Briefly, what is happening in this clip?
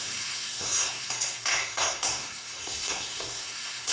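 Metal spatula scraping and clinking against a metal kadai in irregular strokes as an onion-tomato masala with chilli powder is stirred, with steady sizzling of the frying masala underneath.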